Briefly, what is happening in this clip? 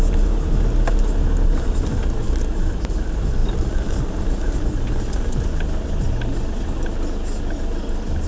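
A car driving slowly, heard from inside the cabin: a steady low rumble of engine and tyres on the road.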